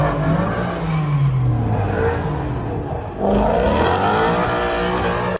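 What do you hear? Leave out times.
Ford Mustang engine revving hard in a burnout, its pitch rising and falling with the throttle, over the hiss of spinning tyres.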